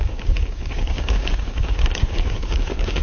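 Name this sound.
falling nuts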